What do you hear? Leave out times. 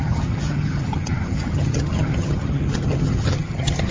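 Steady low wind rumble on the microphone, with faint scattered rustling as a plastic bag and foam packing are handled.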